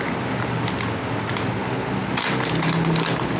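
Plastic thermal-paste packaging crinkling and rustling as it is handled and opened. Faint scattered crackles are followed by a louder burst of rustling about two seconds in, and another just before the end.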